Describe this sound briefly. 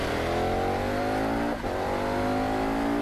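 KTM 1290 Super Adventure's V-twin engine accelerating hard, its pitch climbing steadily.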